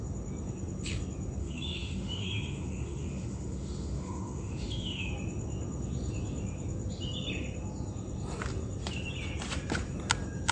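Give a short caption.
Steady background noise with insects chirping in a repeating pattern.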